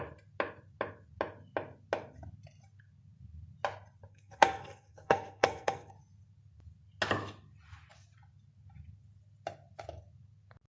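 A kitchen knife cutting through slices of soft white sandwich bread on a ceramic plate, the blade knocking the plate with each stroke. First comes a run of six evenly spaced strokes, then irregular ones, with the loudest a little past halfway. A faint low hum sits underneath.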